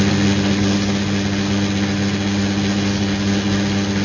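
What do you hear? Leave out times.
A few light clicks.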